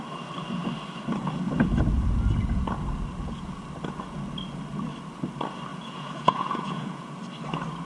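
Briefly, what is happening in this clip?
Tennis rally on a hard court.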